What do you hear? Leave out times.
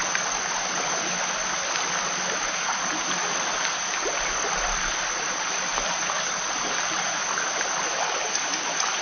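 Small creek running, a steady trickling rush of water, under a steady high-pitched tone.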